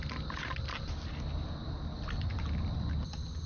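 Insects droning outdoors with a thin, steady high tone, joined by a second, higher tone about three seconds in, over a low rumble; a few sharp clicks and rustles sound in the first second.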